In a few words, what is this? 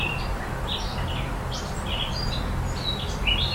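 songbird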